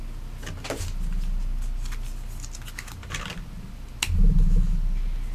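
Scattered light clicks and taps of hands handling a card and a marker on a tabletop, with one sharper click about four seconds in and a brief rustle after it.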